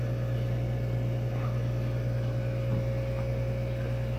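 Steady low electrical hum of running aquarium equipment, with a faint higher steady tone over it.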